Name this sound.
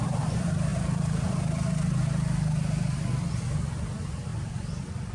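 vehicle engine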